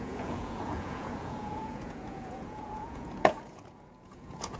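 Dolphin One D5 electric unicycle riding over pavement: steady rolling noise with a faint, slightly wavering whine, and one sharp knock about three and a half seconds in.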